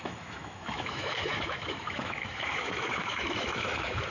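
Footsteps crunching and clacking on loose riverbed stones, a quick run of small knocks starting about a second in, over a steady rushing hiss.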